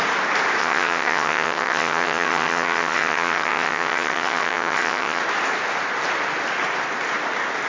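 Audience applauding steadily, a dense even clatter of many hands clapping, easing off a little near the end.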